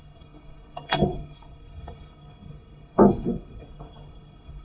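Two short knocks and scrapes of a stylus on a tablet screen, about two seconds apart, as a percent sign is handwritten.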